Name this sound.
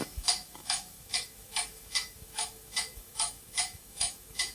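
clock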